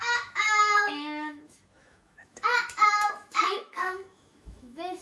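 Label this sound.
thump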